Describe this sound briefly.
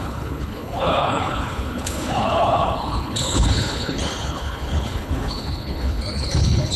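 A basketball bouncing repeatedly on a hardwood gym floor during live play, with voices in the large gym hall.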